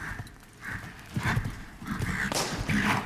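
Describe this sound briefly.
A horse cantering on the sand footing of an indoor arena.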